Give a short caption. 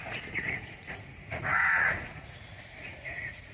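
A crow cawing.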